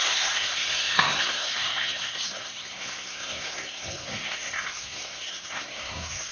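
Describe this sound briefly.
Chicken drumsticks sizzling in a hot granite-coated pan with onions.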